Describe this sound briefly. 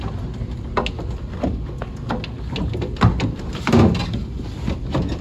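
Scattered clicks, knocks and scraping of a car radiator being worked up and out of the engine bay by hand, its edges catching on the surrounding parts.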